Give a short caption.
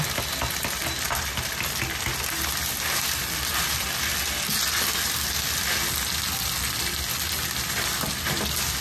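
Kimchi fried rice with tuna sizzling in a nonstick wok as it is stir-fried with a plastic spatula-spoon.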